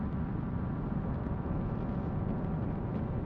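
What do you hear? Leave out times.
Type II solar radio noise storm, set off by a coronal mass ejection, received on a shortwave radio: a steady rushing noise, heaviest in the low range, that swells and fades slowly, with faint steady tones above it.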